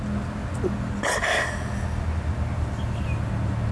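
A woman crying: a short, sharp sob about a second in and another just before the end. A steady low rumble sits underneath.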